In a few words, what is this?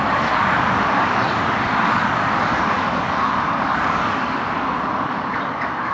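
steam locomotive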